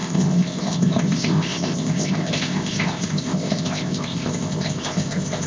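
Steady hum and airy rush of an electric box fan running, with faint light clicks of small metal parts and screws being handled on a plastic RC-car chassis.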